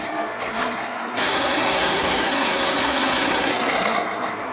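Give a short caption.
Loud subwoofer bass from the Dodge Magnum's aftermarket Kicker car-audio system, heard from outside at the closed rear hatch and breaking up into a distorted buzz.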